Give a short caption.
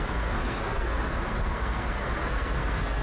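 Distant road traffic heard from high up: a steady wash of passing cars, with a low, gusty rumble of wind on the microphone.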